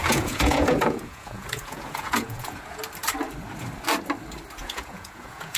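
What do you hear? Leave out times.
An eel being handled aboard a small fishing boat: scattered knocks, taps and slaps against the deck and fish hold.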